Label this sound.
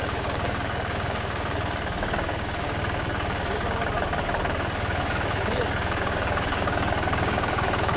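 tractor engine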